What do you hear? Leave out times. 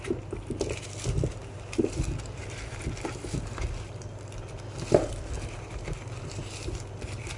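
Plastic-gloved hand tossing seasoned raw butternut squash cubes in a baking tray: irregular soft taps and knocks of the pieces against the tray.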